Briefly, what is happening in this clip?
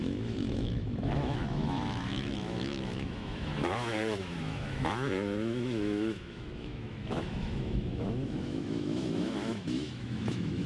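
Sidecarcross racing outfits' motocross engines revving hard on a dirt track. The pitch rises and falls over and over as the riders accelerate, shift and back off, with a few sudden changes in level.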